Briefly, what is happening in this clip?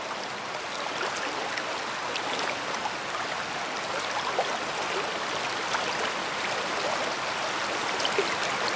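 Rushing water with scattered small drip-like ticks, fading in slowly and growing steadily louder throughout.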